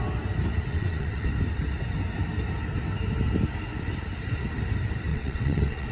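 Amtrak Silver Star's single-level passenger cars rolling past at speed: a steady rumble of wheels on the rails.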